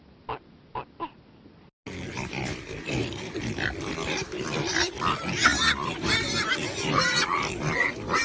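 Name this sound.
pig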